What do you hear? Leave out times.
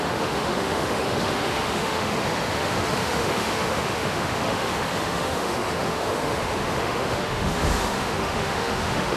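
Storm waves on Lake Superior breaking and washing steadily onto an icy, rocky shore, with wind on the microphone.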